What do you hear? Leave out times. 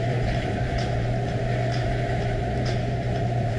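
A person doing jumping jacks on carpet.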